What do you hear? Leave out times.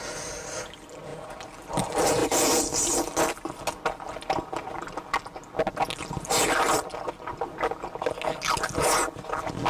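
Close-miked eating sounds: loud wet chewing and slurping in repeated bursts.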